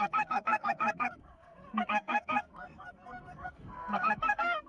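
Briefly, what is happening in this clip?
Snow goose calls.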